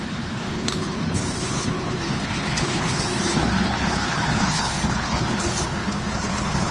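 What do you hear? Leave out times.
Aerosol spray paint can hissing as it sprays paint onto a wall, in long strokes with brief breaks between them.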